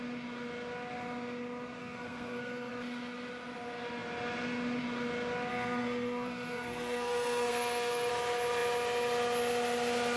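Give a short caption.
Cormorant ducted-fan VTOL drone hovering and flying low, its fans giving a steady pitched hum.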